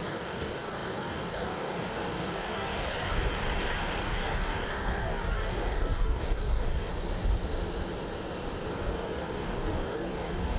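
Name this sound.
jet engine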